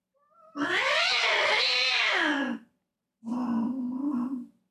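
Female cat yowling and growling at a male cat who wants to mate, refusing him. A long, loud yowl that wavers up and down in pitch, then a shorter, lower, steadier one.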